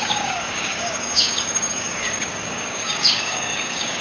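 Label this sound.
sparrow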